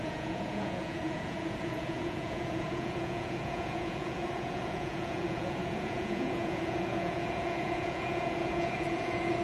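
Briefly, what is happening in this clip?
Delhi Metro electric train running on an elevated track, heard from inside the coach.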